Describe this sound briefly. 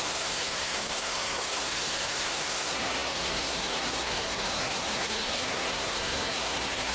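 Steady rushing of falling water from an indoor waterfall, a loud even hiss, with a few faint short bird calls above it.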